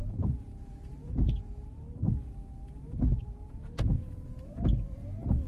Peugeot 206 - Windscreen Wiper
car, 207, vehicle, peugeot